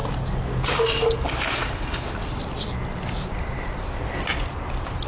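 Footsteps crunching over broken concrete, glass and litter, a few uneven crunches and clinks, heaviest about a second in, with one sharp click about four and a half seconds in.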